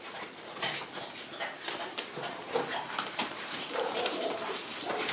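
Eighteen-day-old puppies whimpering and squeaking in short bursts, a few whines more than halfway in, over scratching and rustling of their paws on newspaper.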